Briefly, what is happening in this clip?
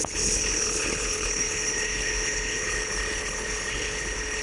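Steady electrical whine of an inverter air-conditioner PCB driving a rotary compressor under test, made of several steady tones at once.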